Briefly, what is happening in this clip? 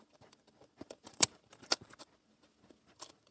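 Handling sounds of LEDs being fitted into a clear plastic jig and their wire legs bent over: small irregular clicks and taps.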